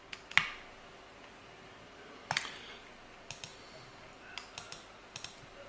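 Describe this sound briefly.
Scattered sharp clicks from a computer mouse and keyboard, about a dozen, some in quick pairs.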